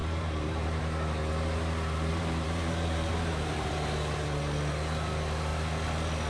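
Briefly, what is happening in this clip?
Polaris RZR side-by-side engine running at a steady, held speed under a constant rushing noise.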